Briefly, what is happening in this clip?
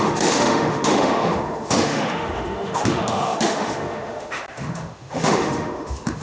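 Tennis rally on an indoor carpet court.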